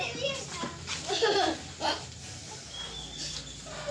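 Indistinct high-pitched voices, without clear words, in two short bursts in the first half, then quieter.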